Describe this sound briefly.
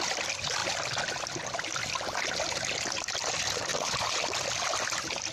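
A crowded school of Nile tilapia feeding at the water's surface, a steady patter of many small splashes and slurps.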